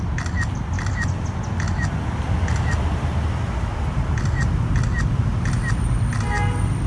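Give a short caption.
Steady rumble of street traffic.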